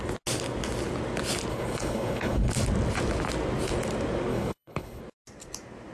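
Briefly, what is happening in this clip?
Crinkling and rustling of tape-covered paper as a homemade paper blind bag is opened and a taped paper squishy is handled.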